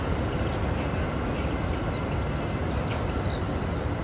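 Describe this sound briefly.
Steady low outdoor background rumble.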